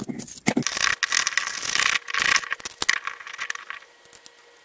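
Plastic parts and wiring of a tap water heater's housing being handled and prised with a small screwdriver: a run of irregular clicks, rattles and scrapes that dies away about four seconds in.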